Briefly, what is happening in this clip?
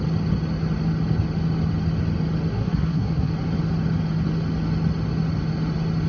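Cessna 340's twin turbocharged six-cylinder piston engines running at steady low taxi power, a constant deep hum with no rise in power, heard from inside the cockpit.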